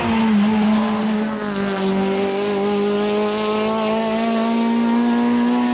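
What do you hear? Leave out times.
Honda Civic race car's four-cylinder engine revving hard, its pitch climbing and dropping again and again through gear changes and braking for hairpins, with tyres squealing.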